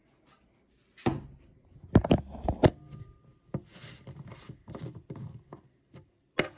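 Handling noise close to the microphone: a run of knocks and clunks with rustling between them, the loudest three close together about two to two and a half seconds in and two more near the end.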